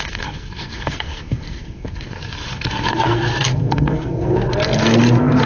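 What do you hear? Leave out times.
Aluminium foil crinkling and crackling as it is peeled open from a wrapped hot dog, in quick irregular crackles.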